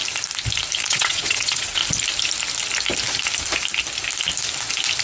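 Salmon steak pan-frying in olive oil and its own fat: steady sizzling of the hot oil with many small crackling pops.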